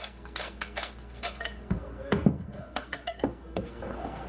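Pepper grinder being twisted over a sauté pan, with a wooden spoon knocking against the pan: a quick run of irregular clicks and knocks, the loudest a little past halfway, easing off near the end.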